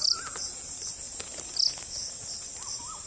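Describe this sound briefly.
Cricket chirping.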